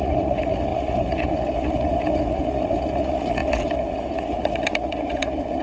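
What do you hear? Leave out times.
Bicycle riding on a paved path, heard through a handlebar-mounted camera: steady wind rush and rumble on the microphone with a constant hum of tyres on tarmac, and a few sharp clicks and knocks from bumps.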